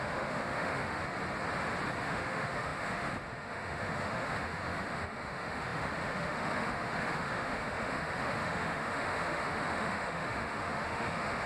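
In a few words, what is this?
river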